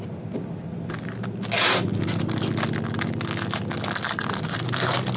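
A sealed plastic-wrapped trading card pack being torn open: a sharp rip about one and a half seconds in, then steady crinkling of the wrapper as the stack of cards is worked free.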